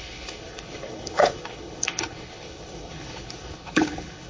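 Spark plug HT lead boots being pulled off the spark plugs of a 2.0 Duratec four-cylinder engine: three short sharp pops, the first the loudest, about a second and a half, two seconds and four seconds in.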